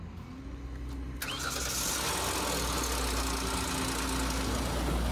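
2012 Hyundai Azera's GDi engine cranked by the starter, catching about one and a half seconds in and settling into a steady idle. It starts on a freshly fitted replacement battery that is not the correct fitment for the car.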